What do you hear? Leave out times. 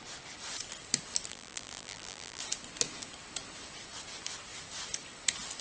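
Foam sponge brayer rolled on an ink pad and back and forth over paper die-cut masks: a faint, soft rubbing with scattered light clicks and taps.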